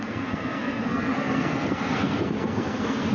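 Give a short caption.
Wind buffeting the microphone over the distant, steady whine of a taxiing Boeing 777-300's jet engines.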